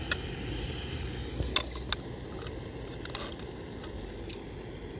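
Several sharp clicks and light knocks as a portable gas canister stove and its frying pan are handled and adjusted, over a steady low hiss.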